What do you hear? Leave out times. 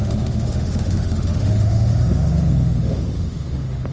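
Engine of a full-size Chevy square-body truck working over rocks, its revs rising and falling unevenly as it crawls.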